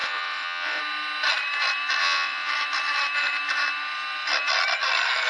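Electric drill running steadily with a 5/16 in. bit, enlarging a worn linkage hole in the tractor's steel bracket. The bit grates louder as it bites, about a second in and again near the end.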